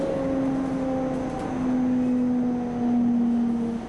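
Electric multiple unit (MTR Ma On Shan Line C-Train) running, heard from on board: a steady whine from the traction equipment over rumbling running noise, its pitch slowly stepping down as the train slows.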